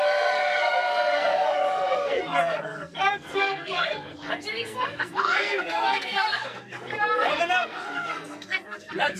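A group of people shouting together in one long held call, which falls away about two seconds in, then loud overlapping chatter and shouts from a crowd of drinkers toasting.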